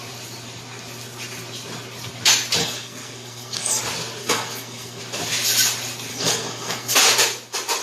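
Raw ground meat being patted and slapped between the hands while it is shaped, a string of short wet slaps, the loudest about seven seconds in, over a steady low hum.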